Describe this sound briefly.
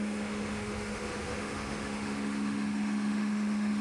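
CNC milling machine cutting a metal plate with an end mill under flood coolant.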